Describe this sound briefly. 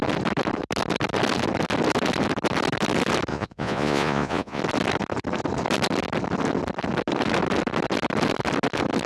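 Heavy wind buffeting the microphone aboard a moving open-top 1934 English Electric Blackpool boat tram, over the noise of the tram running along its rails.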